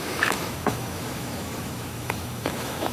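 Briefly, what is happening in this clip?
A few short soft clicks and knocks.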